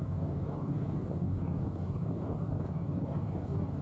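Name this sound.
engine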